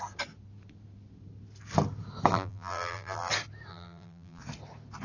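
Chef's knife slicing cooked tri-tip on a wooden cutting board: a few scraping cuts through the meat, with the blade knocking the board several times. The loudest knock comes near the end.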